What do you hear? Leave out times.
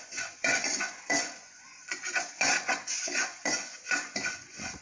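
Steel spoon stirring and scraping around a stainless-steel pan, with irregular clinks against the metal, over a light sizzle of chopped garlic and green chillies frying in oil with turmeric.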